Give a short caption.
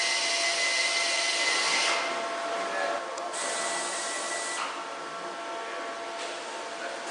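Pneumatic tools in a metal workshop.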